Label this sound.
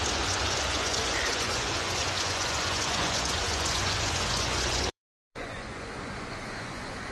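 floodwater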